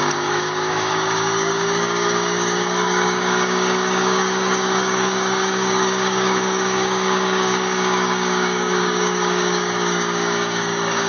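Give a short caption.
A 50cc ATV engine is held at full revs on the rev limiter while its rear tire spins in place in water and chain lube for a smoky burnout.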